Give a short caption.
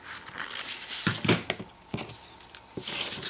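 Printed paper pattern sheets rustling and crinkling as they are handled and joined with clear tape.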